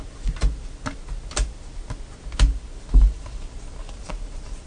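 Hands flipping through a stack of 2017 Panini Classics football trading cards, the cards giving irregular light clicks and ticks as they are slid past each other, with a louder soft thump about three seconds in.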